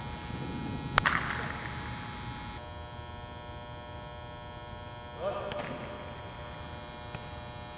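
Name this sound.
hum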